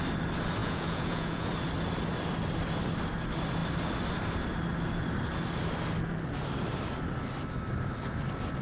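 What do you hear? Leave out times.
Electric motor and propeller of a Bixler foam RC plane running steadily in flight, a high whine under heavy wind rush on the onboard camera's microphone.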